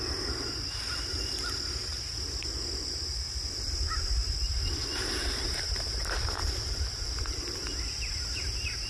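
Steady high-pitched drone of insects in a grassy field, with soft footsteps through grass about once a second. Near the end, a bird gives a quick run of short falling chirps.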